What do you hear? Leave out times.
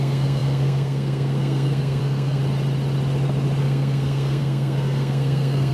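Helicopter cabin noise in flight: the steady low drone of the rotor and engine.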